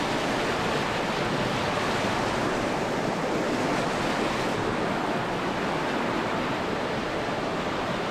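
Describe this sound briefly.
Whitewater of a creek rapid rushing steadily, close up.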